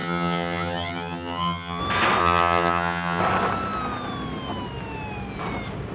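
Police siren winding up from a low tone to a high wail, holding, then sliding back down, once. A loud rush of car noise comes in under it for about a second and a half as the wail peaks.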